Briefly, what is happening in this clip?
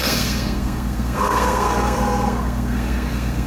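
A man breathing hard after exercise.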